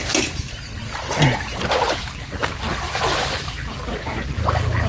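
Water splashing and trickling in a muddy, partly drained pond, with a few sharp knocks right at the start. A low steady hum comes in near the end.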